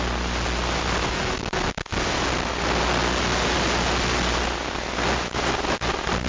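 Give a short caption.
Loud, steady rushing noise from the UMX Radian's onboard FPV camera audio: wind and the electric motor and propeller, carried over a noisy analog video link.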